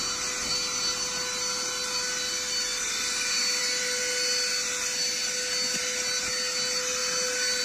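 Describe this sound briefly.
12 V, 120 W handheld car vacuum cleaner running steadily, a constant motor whine over a rush of air, while its nozzle is worked over a rubber car floor mat.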